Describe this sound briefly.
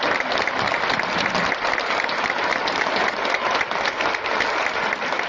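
Large stadium crowd of football supporters applauding, many hands clapping steadily.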